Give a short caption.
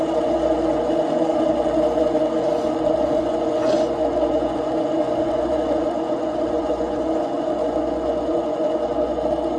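Two fidget spinners spinning on a tabletop, their bearings giving a steady whirring rattle that eases slightly as they slow.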